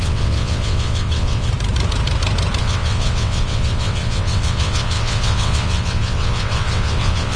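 Vintage air sled's engine idling steadily: a constant low drone with a fast, even beat.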